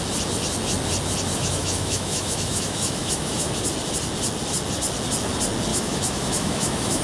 金樽遊憩區, Donghe Township - Cicadas sound
Cicadas sound, Sound of the waves, Traffic Sound
Zoom H2n MS +XY
Donghe Township, 花東海岸公路113號, 8 September 2014